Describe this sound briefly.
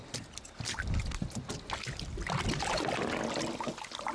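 Water splashing and sloshing as a striped bass is lowered over the side of a boat on a lip gripper and kicks free.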